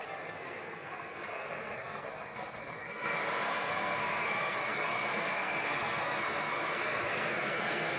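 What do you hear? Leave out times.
Hose-fed gas blowtorch burning steadily, a continuous rushing noise, while it heats a copper model boiler for silver soldering.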